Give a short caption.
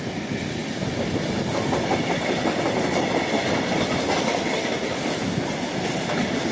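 Long freight train of flat wagons loaded with steel sections passing close by.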